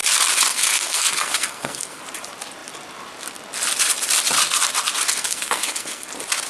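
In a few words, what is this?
raw chicken handling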